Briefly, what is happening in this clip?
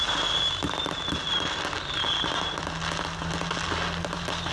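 Stored consumer fireworks exploding in a burning fireworks store: a continuous barrage of bangs and crackling.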